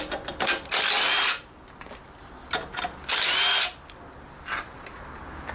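DeWalt cordless driver run in short bursts, with two longer half-second runs, undoing the bolts of the clutch pressure plate on a Suzuki 1.6 engine.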